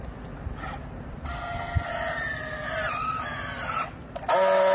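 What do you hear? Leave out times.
A used-clothing baling machine's hydraulic drive whining under load.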